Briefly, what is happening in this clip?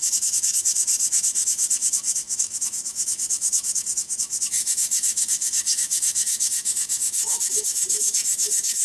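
Small wire brush scrubbing wet, greasy steel lathe parts in a tub of degreaser.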